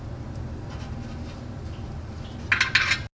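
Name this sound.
bolt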